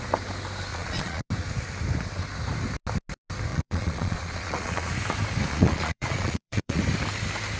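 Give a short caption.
Wind buffeting the phone's microphone from a moving vehicle on a dirt road, with the vehicle's rumble underneath.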